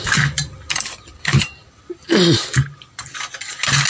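Scattered light clicks and taps from a CRT TV circuit board being handled, broken by a few short, hesitant sounds from a man's voice.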